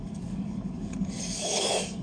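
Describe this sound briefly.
Mouth and breath noises of a person eating a hot chili pepper, over a steady low hum.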